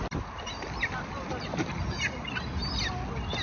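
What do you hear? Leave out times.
Waterbirds on the pond calling.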